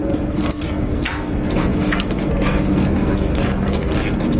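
Socket ratchet clicking in short runs, busiest near the end, as the nut on a homemade puller's threaded rod is turned to press the old bearing out of a boat's strut. A steady low hum runs underneath.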